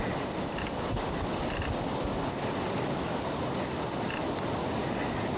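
Long-tailed tits calling: a scatter of short, thin, very high-pitched calls, some as quick little trills, with a few lower chips in between, over steady low background noise. A brief low thump sounds about a second in.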